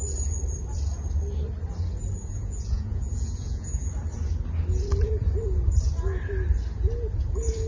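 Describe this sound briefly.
Outdoor birdsong.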